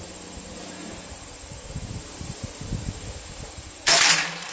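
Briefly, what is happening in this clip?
Scattered handling knocks and rustles.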